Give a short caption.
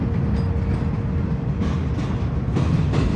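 Freight train of flatcars rolling past at steady speed: a continuous low rumble of steel wheels on rail, with frequent clicks and clanks as the wheels cross rail joints.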